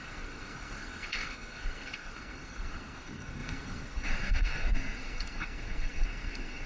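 Ocean surf washing against shoreline rocks, with a louder surge of water in a rock channel about four seconds in, carrying two low thumps.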